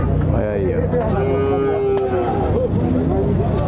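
Zebu-type cattle mooing in a crowded pen, with one long steady moo lasting about a second near the middle.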